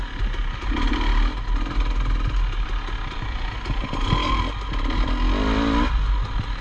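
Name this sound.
dirt bike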